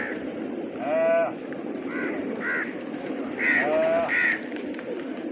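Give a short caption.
A large flock of domestic pigeons cooing in a steady, dense murmur.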